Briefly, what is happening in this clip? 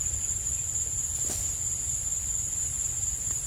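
Steady high-pitched insect chorus, with a low rumble underneath and a few faint knocks.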